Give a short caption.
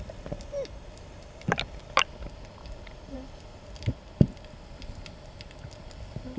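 Underwater ambience picked up by an action camera in its waterproof housing: scattered sharp clicks and knocks at irregular intervals over a faint steady hum.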